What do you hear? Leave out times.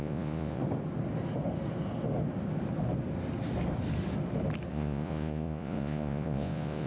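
Steady cabin noise inside a moving Tokaido Shinkansen car: a continuous low rumble of the running gear and wheels on the rails, with occasional faint clicks.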